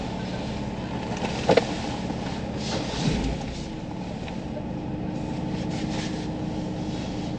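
Renault Master camper van's engine idling, a steady low hum heard from inside the cab, with one sharp click about one and a half seconds in.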